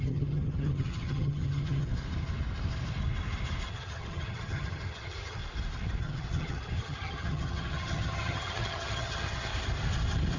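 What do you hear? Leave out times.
Carriages of a steam-hauled passenger train rattling past close by, wheels clicking over the rail joints.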